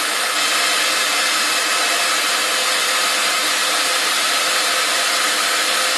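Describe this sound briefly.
Router spindle on a home-built CNC mill cutting pink foam, with a shop vacuum sucking up the dust at the bit: a steady, even machine noise with a high whine on top.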